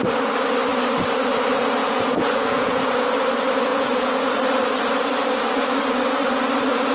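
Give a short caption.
Honeybee swarm issuing from a hive: a dense, steady hum of many bees in flight around the hive entrance. A few sharp clicks stand out over the hum.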